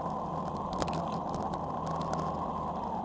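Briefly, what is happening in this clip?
Muffled rumble of a bicycle ride picked up by a camera mounted on the bike: tyres on the road and air noise on the microphone.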